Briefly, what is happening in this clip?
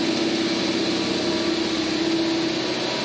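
Generator engine running steadily, supplying power during a power outage.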